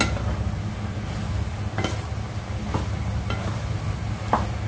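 Wooden spatula stirring jackfruit pieces in a pan of simmering aviyal, with about six sharp knocks and scrapes against the pan over a steady low simmering noise.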